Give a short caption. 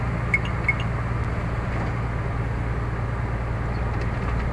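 Steady engine drone and road noise heard from inside a moving vehicle's cabin.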